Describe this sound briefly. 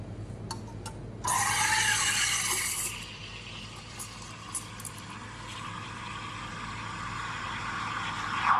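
Commercial espresso machine pulling a shot, its pump humming steadily, with a few light clinks.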